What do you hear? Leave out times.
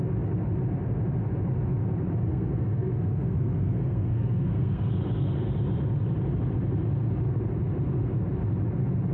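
Steady road noise and engine rumble heard inside a car's cabin while driving at highway speed, a low, even drone that does not change.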